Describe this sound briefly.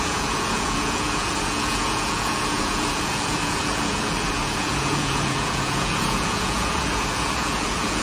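Steady mechanical rumble and hum of a bakery's rotating deck oven running.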